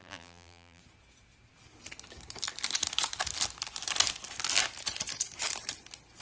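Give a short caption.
Foil wrapper of a 2021 Select football trading-card pack being torn open and crinkled by hand.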